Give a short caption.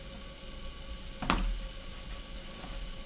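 Cardboard shipping box being worked open by hand.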